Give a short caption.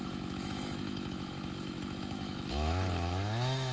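Chainsaw on an Alaskan chainsaw mill, running steadily under load as it rips lengthwise through a large log, slowly getting louder.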